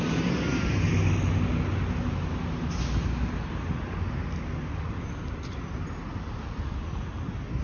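Street traffic with a city bus engine running nearby, its low drone fading gradually over the first half. A brief hiss about two and a half seconds in.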